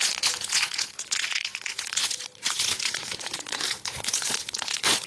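Foil O-Pee-Chee hockey card pack wrapper being crinkled and torn open by hand: a run of crackling with a brief pause about halfway through.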